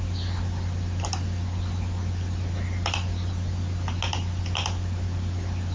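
Computer mouse button clicking four times, each click a quick pair of snaps, over a steady low hum.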